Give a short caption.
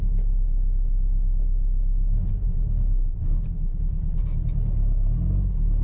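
1968 VW Baja Bug's air-cooled flat-four engine running under way, its revs climbing and dropping a few times as the car is driven through the gears.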